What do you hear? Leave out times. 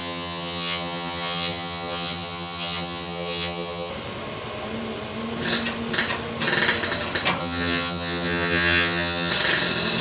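Electric arc welding on a pickup's sheet-steel body panel.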